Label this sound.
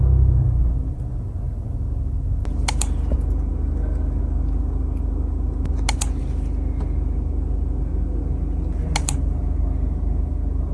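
car engine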